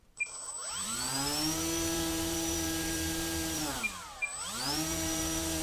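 Small brushless electric motor spinning a 7x3.5 propeller on a bench run: it is throttled up from rest to a steady high whine, throttled back almost to a stop about four seconds in, then run up again and held before dropping off at the end. A few short beeps sound over it.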